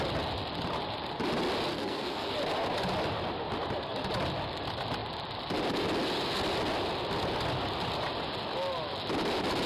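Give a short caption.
A fireworks display exploding overhead, loud and dense throughout with several sudden surges in level, mixed with voices from the watching crowd.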